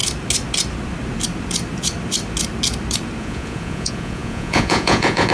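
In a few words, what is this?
computer mouse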